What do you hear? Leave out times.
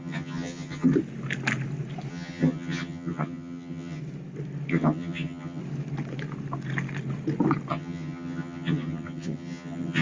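Jet ski engine idling steadily, with irregular sharp taps and knocks of small waves slapping against the hull.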